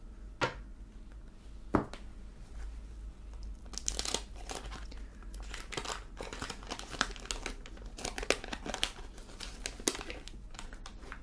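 Wax-paper wrapper of a 1991 Fleer basketball card pack being torn open and crumpled by hand: a long run of crinkling and tearing, loudest about ten and a half seconds in. Two sharp taps come before it, near the start.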